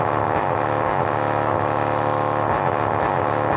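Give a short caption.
A 2-ohm subwoofer driven hard by a Heng Peng 2.1 amplifier board plays loud audio full of sliding tones. The amplifier is near its full output, pushing over 3 amperes into the speaker.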